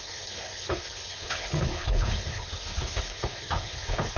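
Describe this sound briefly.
Kitchen tap running into a sink, with repeated knocks and clatters of dishes in the basin.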